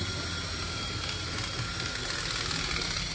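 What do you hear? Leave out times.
Cordless drill spinning a rotary dryer-vent cleaning brush on flexible rods inside the dryer vent duct to clear out lint. The motor whines steadily with the rods and brush scraping in the duct.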